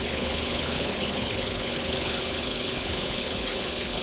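A machine motor running steadily: a constant hum with hiss over it, unchanging throughout.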